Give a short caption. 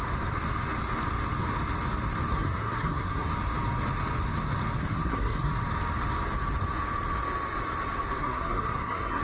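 Go-kart engine running at race pace, heard from the driver's seat.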